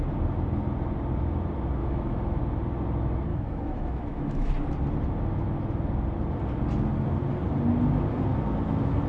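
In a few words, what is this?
diesel railcar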